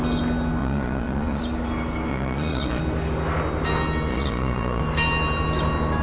Rue des Sources, Cilaos, Réunion - 20141120 0751 carillon-de-CILAOS audio
Pour illustrer le drame qu'est le tourisme par hélicoptère à CILAOS, l'un des aspect les plus indésirable du tourisme à la Réunion.
20 November 2014, 07:51